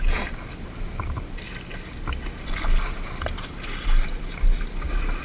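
Booted feet splashing and squelching through a shallow muddy puddle in irregular steps, with low rumbles on the helmet-camera microphone.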